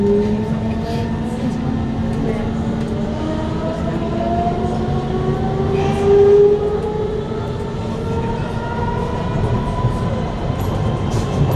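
Kawasaki Heavy Industries C151 metro train's GTO-VVVF traction inverter and motors whining in several tones that climb steadily as the train accelerates, over the rumble of the car on the track. A brief louder swell comes about six and a half seconds in.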